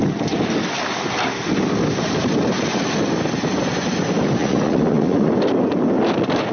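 An amphibious tour bus enters a river down a ramp and ploughs through the water, throwing up spray, with steady, loud rushing and splashing water and wind buffeting the microphone.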